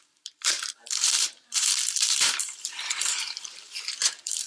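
Clear plastic wrapping crinkling and rustling as fishing rods in plastic sleeves are pulled out of a cardboard shipping tube, in several irregular bursts, loudest in the first half.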